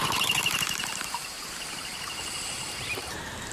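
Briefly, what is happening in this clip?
Forest ambience.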